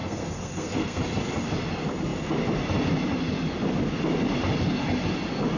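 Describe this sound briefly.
Electric passenger train, a CFL locomotive hauling double-deck coaches, rolling past close by.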